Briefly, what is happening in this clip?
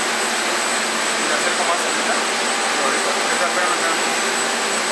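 Steady machine noise from a running multi-tier cooling tunnel and its production line: a constant rush of air like fans or blowers, with a thin high whine on top. Faint voices come through underneath.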